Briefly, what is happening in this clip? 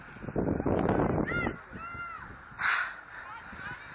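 Spectators shouting loudly from the stands in a series of short yells.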